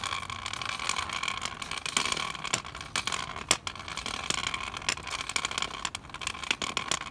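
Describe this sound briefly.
A steady mechanical whine over a low rumble.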